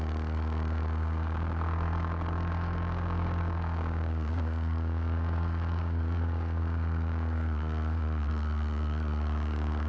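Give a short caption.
Vintage racing motorcycle engine running hard at high revs through long corners, heard from on board.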